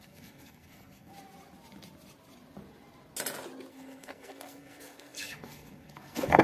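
Rubber air-intake tube of a Honda CD 70 being twisted and pulled off its clamp by hand: rubber rubbing with a drawn-out creak starting about halfway through, and a louder scrape near the end.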